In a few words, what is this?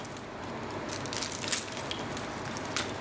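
chains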